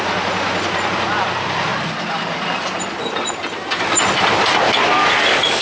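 Isuzu truck towing a trailer driving slowly past close by, its diesel engine running low and steady. From about three and a half seconds in it gets louder, with rattling and clatter from the steel cargo racks and trailer as they go by.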